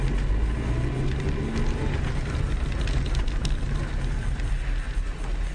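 Steady low engine hum and running noise of a car heard from inside its cabin, with a few faint clicks about midway.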